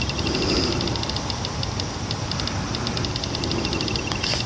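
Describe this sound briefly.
Night insects ticking in rapid, uneven trains of high-pitched clicks.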